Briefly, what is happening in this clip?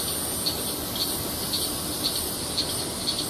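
Cicadas calling loudly in a steady high hiss.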